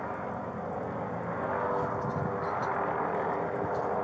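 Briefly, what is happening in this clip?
A motor running steadily.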